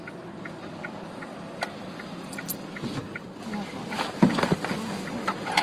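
Low background noise with faint, muffled voices, mainly in the second half, and a few soft clicks.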